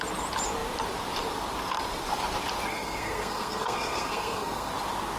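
Scattered light clicks and ticks from a ball head being turned by hand onto the 3D-printed plastic camera plate of a barn door tracker. The sharpest clicks come about two seconds in and again near four seconds.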